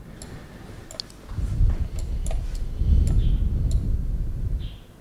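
Computer mouse clicks, about a dozen sharp, light ones scattered through, with a low rumble underneath from about one and a half seconds in until near the end.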